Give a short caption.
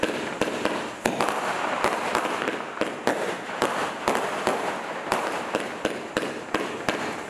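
Standard Fireworks Labyrinth single-ignition firework cake firing shot after shot in quick succession, with sharp reports and crackle.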